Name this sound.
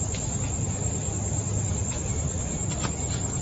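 rooster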